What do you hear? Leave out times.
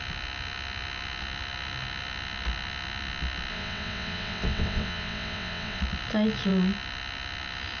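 Steady electrical mains hum with a constant high whine in the recording. Sparse, irregular keyboard clicks run through it as a few characters are typed.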